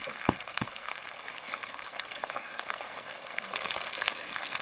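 Hot oil sizzling and crackling steadily around a whole fish shallow-frying in a pan with lemongrass and garlic. A few short soft knocks in the first second come from a wooden spatula against the pan.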